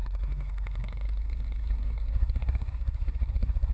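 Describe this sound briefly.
ATV engine running as it drives through a muddy bog trail, heard from the machine itself as a loud, steady low rumble.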